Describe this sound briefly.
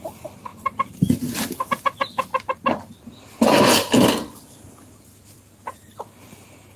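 Chickens, hens and roosters, clucking in short quick runs, with a few louder calls.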